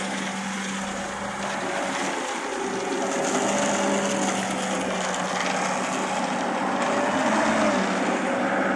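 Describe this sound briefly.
Engine of a self-loading concrete mixer running steadily under load while the machine scoops and lifts a bucket of aggregate.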